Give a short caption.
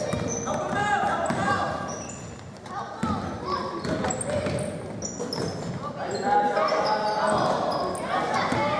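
A basketball bouncing on a hardwood gym floor as it is dribbled. Voices of players and spectators carry on throughout, echoing in the large gym.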